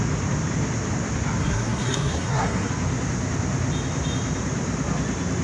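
Steady road-traffic noise, a low even rumble, with a faint short horn toot about two seconds in.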